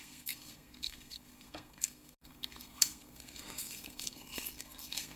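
Close-miked eating sounds: a person biting and chewing food, with scattered short crisp clicks and wet mouth smacks over a faint steady hum. The sound cuts out completely for an instant about two seconds in.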